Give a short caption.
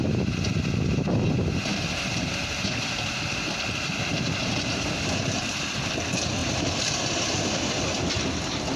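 Dump truck's diesel engine running steadily as its tipper bed is raised to dump a load of rock.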